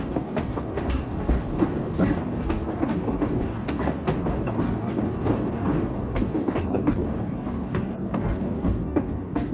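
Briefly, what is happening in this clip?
Narrow-gauge steam train and its carriages rolling past close by, the steady running noise scattered with many sharp clicks and clatters as the wheels cross rail joints and pointwork.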